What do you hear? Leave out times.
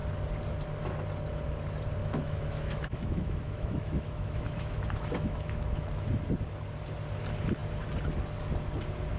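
Boat engine running steadily at idle, a low hum, with wind buffeting the microphone.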